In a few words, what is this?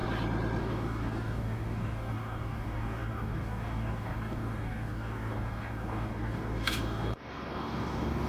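tractor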